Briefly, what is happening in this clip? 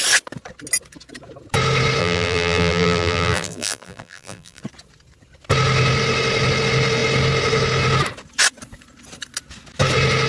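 Milling machine running with a steady hum and whine as an end mill cuts a hole in a finned heat sink block.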